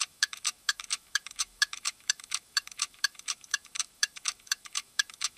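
Steady clockwork ticking, a louder tick about twice a second with fainter ticks between.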